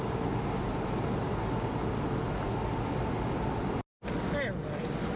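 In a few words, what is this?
truck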